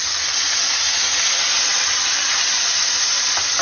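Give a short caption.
Chopped tomatoes added to hot oil and spices in a kadhai.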